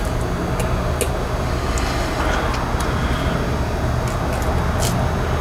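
A knife slicing up the belly of a small rainbow trout, heard as faint ticks and light cutting over a low, steady background hum. One sharper tick comes about a second in.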